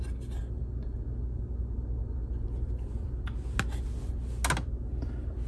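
Hard plastic PSA graded-card slabs clicking against one another as they are handled and shuffled. There are a few sharp clicks in the second half, the loudest a quick double click near the end, over a low steady hum.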